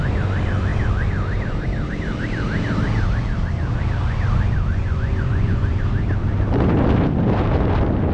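Emergency-vehicle siren in a fast yelp, its pitch rising and falling about three times a second, over the steady low rumble and wind noise of riding on a motorcycle. The siren stops about six and a half seconds in, and wind buffeting on the microphone grows louder.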